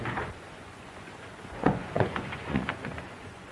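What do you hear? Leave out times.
Irregular knocks and thuds over a steady hiss, bunched into two clusters.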